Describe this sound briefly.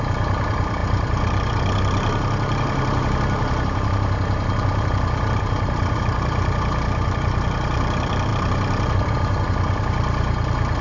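Tractor engine running steadily at an even cruising speed, heard up close from the driver's seat just behind the bonnet.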